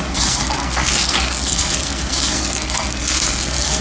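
Rain falling steadily, an even hiss that swells and eases unevenly, with a low steady hum beneath.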